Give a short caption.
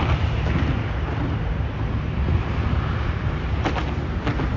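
Boeing 737-800's CFM56-7B jet engines running at taxi power: a steady low rumble with a hiss over it.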